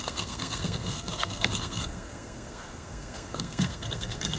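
Toothbrush bristles scrubbing on a circuit board: a run of small scratches and clicks, busiest in the first two seconds, with a few more near the end.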